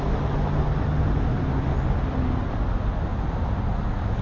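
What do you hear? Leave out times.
Steady city traffic on the riverside road: a continuous low rumble of car and van engines and tyres.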